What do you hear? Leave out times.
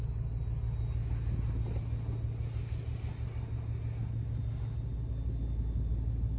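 Small boat's engine running steadily under way with a low drone, wind buffeting the microphone over it.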